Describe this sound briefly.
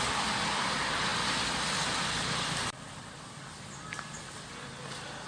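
Road traffic passing in the background, a steady rushing noise that swells and fades.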